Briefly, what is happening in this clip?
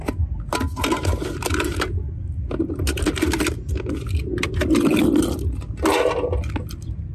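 Clicking and clattering of a clear plastic box packed with water beads (Orbeez) as it is handled and opened, the beads rattling against the plastic.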